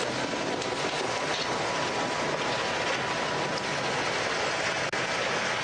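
Tender and passenger cars of a steam excursion train rolling past close by: a loud, steady noise of wheels on rail. The sound cuts out for an instant near the end.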